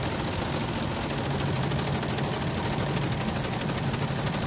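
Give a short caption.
Multi-needle commercial embroidery machine stitching: a steady mechanical clatter with a low hum, unbroken throughout.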